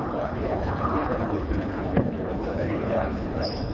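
A basketball bouncing on a hardwood gym floor, two thuds about two seconds apart, over steady chatter of voices in the gym.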